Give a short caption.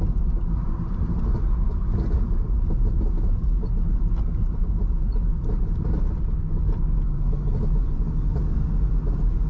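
In-cabin sound of a 1999 BMW 316i E46 on the move: its four-cylinder petrol engine running steadily under light load over a low tyre and road rumble.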